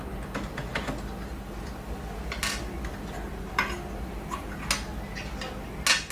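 Light clicks and taps of hard plastic as a small black plastic piece is unclipped from a Kyocera KM-2550 fuser unit's housing and set down on a table, with a couple of louder knocks near the end.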